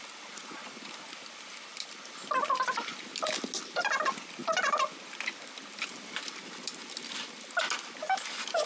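Plastic parts of a ring light and tripod stand squeaking and clicking as they are twisted and pushed together, in several short bursts of squeaky, rapidly pulsing sound with a few sharp clicks between them.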